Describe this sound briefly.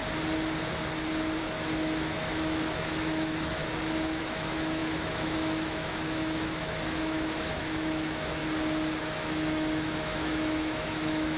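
Electric motor and propeller of a model aircraft in flight, running at a steady speed.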